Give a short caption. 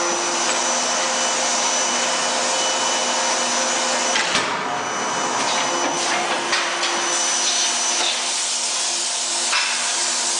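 CNC forging hammer and forge-shop machinery running with a loud, steady mechanical noise, with a few sharp knocks as hot steel is worked under the hammer.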